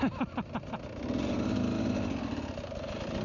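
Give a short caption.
Dirt bike engine running on a rough, rocky trail climb, its revs rising and falling with the throttle.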